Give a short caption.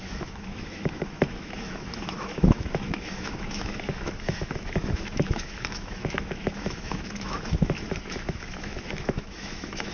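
Oggi Cattura Pro mountain bike riding a rough dirt singletrack.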